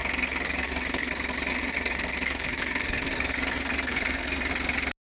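Isuzu 4BA1 four-cylinder diesel running steadily with a fast, even clatter, freshly top-overhauled and left running to break in the new piston rings and cylinder liners. The sound breaks off abruptly near the end.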